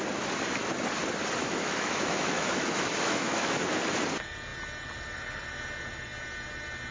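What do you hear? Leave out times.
River floodwater rushing and churning over a road, a loud steady roar of water.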